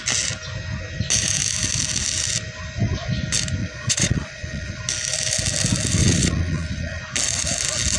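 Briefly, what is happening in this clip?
Shielded metal arc (stick) welding on steel bar with an E6013 rod: a few short spits as the arc is struck.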